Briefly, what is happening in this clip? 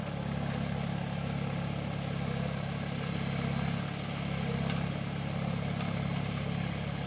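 Volvo backhoe loader's diesel engine running steadily under load as the machine climbs a rough track, growing louder as it comes closer.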